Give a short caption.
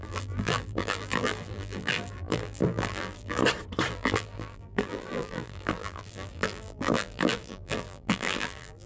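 A small mason's trowel scraping and knocking against the inside of a plastic bucket while wet cement mortar is mixed by hand.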